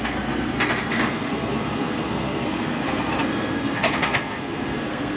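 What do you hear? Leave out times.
Wolf WE75L 8-ton wheeled excavator's diesel engine running steadily while its hydraulics slew the upper structure and work the boom and bucket.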